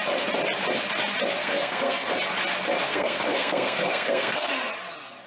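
Handheld electric mixer running, its beaters whirring in a stainless steel bowl as egg is beaten into creamed butter and sugar. It winds down and stops near the end.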